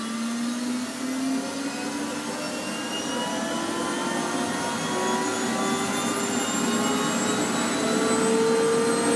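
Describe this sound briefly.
Small Hoover vacuum cleaner's motor speeding up under ever-increasing supply voltage, its whine climbing steadily in pitch and getting louder throughout, with the rush of air over it. The motor is being overdriven well past its rating on the way to failure.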